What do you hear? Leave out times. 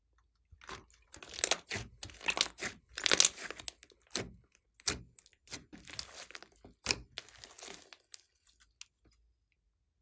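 Hands squeezing and folding a large mass of slime mixed with clay and makeup, making sharp wet crackles and pops.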